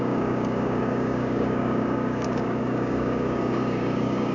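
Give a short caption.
Small gasoline engine of a vacuum unit running steadily, driving a Gardner Denver 3LR vacuum blower, with a steady high whine over the engine hum.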